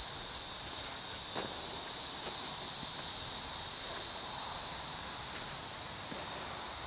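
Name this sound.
insects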